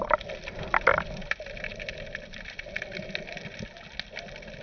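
Water heard through a submerged camera: a muffled wash with scattered small clicks and crackles, a few louder knocks in the first second or so, and a steady hum underneath.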